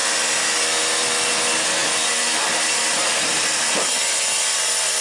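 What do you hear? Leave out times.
Small gas engine of a quarter-scale RC truck idling steadily and loudly.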